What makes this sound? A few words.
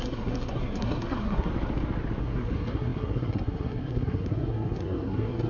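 road traffic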